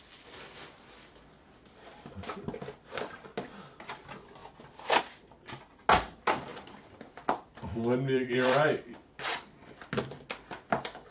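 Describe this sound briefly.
Baseball cards being handled and sorted on a table: a string of sharp clicks, snaps and light rustles, irregular.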